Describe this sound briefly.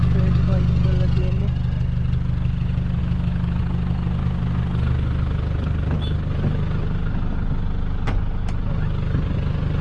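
Pickup truck engine idling steadily with a low, even note.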